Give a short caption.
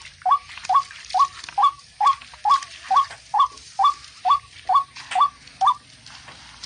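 Barred rail (tikling) calling.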